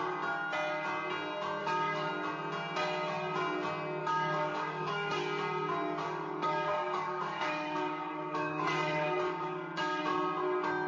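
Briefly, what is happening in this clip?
Three bronze church bells in E-flat, cast by De Poli in 1947, struck rapidly by hand with the bells held still: a Friulian scampanotata, with quick strokes on top of continuous, overlapping ringing.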